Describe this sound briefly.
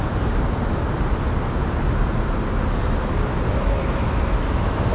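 Steady city road traffic noise heard from a moving bicycle, with motor vehicles passing and a low rumble.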